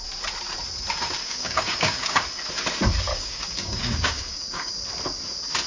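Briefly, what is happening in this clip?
Knocks and thuds of a wooden door frame being worked loose from a mud wall.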